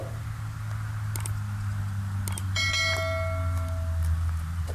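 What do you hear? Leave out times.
Dry firewood sticks knocking and crunching together as an armful is carried and set down on the ground.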